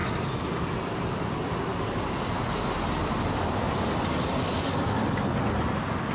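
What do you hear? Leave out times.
Roadside traffic ambience: motorbikes and cars passing on the road, a steady noisy rumble.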